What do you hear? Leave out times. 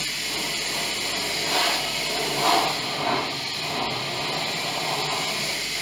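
Car engine running, heard from inside the cabin as a steady low hum under a shifting hiss of cabin noise.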